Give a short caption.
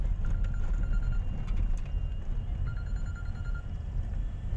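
Steady low rumble of a van's engine and tyres, heard from inside the cab while driving.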